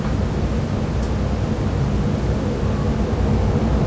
Soundscapes > Urban
interior top floor 20250428 2
Part of my "home ambience journal" pack, documenting an urban location over time under different environmental conditions. See the pack description for more about this location and its sonic characteristics. The ambiance of the top floor / garret of a house in the Central Hill neighborhood of Somerville, Massachusetts, in the Boston region. The windows are open; one on the left of the stereo image, and one, a skylight, on the right. Recorded on 2025-04-28 at about 14:50. It was a sunny, clear spring day, temperature 75F / 24C, low humidity. Audible elements:
distant traffic from the elevated I-93 highway
motor vehicles on nearby streets, including truck "back up" alarm
very faint voices and sounds of human activity
motors and fans
wind
distant passing MBTA Green Line train (mass transit trolley)
distant passing Amtrak train
distant jet aircraft
faint, distant bird calls: probably House Sparrow
Recorded with a Sony PCM-D50, with mics in the 120-degree (wide) position.